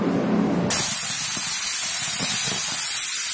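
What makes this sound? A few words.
compressed air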